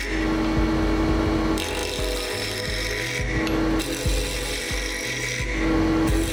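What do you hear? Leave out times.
Wood lathe running with a steady hum while a 3/8-inch detail gouge roughs down a small spinning wood blank.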